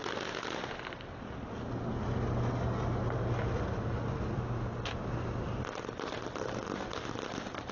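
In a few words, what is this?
firework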